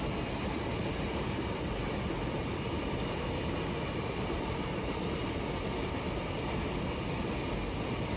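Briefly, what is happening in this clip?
Double-stack container freight train rolling past: a steady rumble of the wagons' wheels on the rails.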